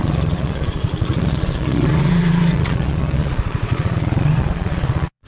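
Motorcycle engine running at low speed close to the microphone, with a quick, even beat of firing pulses. It swells a little partway through and cuts off suddenly near the end.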